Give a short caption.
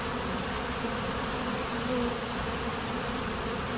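A honeybee swarm buzzing: the dense, steady hum of thousands of bees in flight and crowding together as the colony swarms.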